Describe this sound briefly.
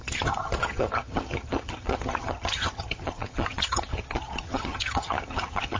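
Mouth sounds of eating raw black tiger shrimp in a chili marinade: wet chewing and smacking with many irregular sharp clicks.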